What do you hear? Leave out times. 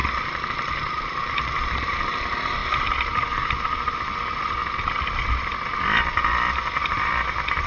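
Small dirt bike engine running steadily while riding along a bumpy dirt trail, heard through an onboard GoPro, with scattered short knocks from the rough ground.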